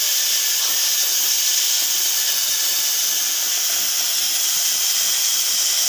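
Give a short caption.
Oxy-fuel cutting torch hissing steadily as its gas jet cuts through steel plate.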